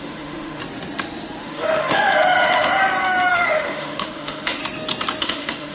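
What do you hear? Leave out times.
Computer keyboard keys clicking as a command is typed: a few single keystrokes.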